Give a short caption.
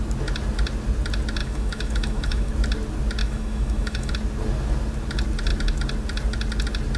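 Laptop keyboard being touch-typed with all ten fingers: a fast, uneven stream of key clicks with a few brief pauses.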